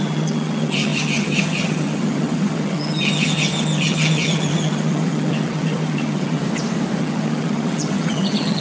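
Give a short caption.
Wild birds calling.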